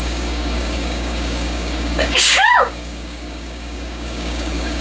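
A woman sneezes once, about two seconds in: a sharp, noisy burst with a short voiced tail.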